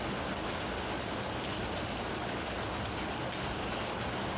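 Light rain falling: a faint, steady hiss with scattered ticks of individual drops.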